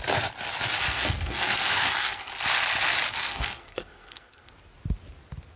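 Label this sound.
plastic bag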